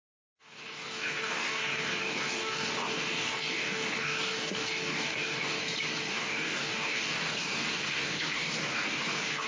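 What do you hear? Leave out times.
Small electric motor salvaged from an MO drive whirring steadily with a constant hum as it drives a bird automaton's wood, aluminium and nylon mechanism.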